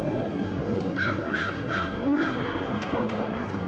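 A bird calling four times in quick succession, starting about a second in, each call a short arched note.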